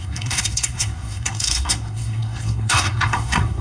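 Hand ratchet wrench clicking in short, irregular runs of ticks as it tightens the bolts of a rear differential brace a little at a time.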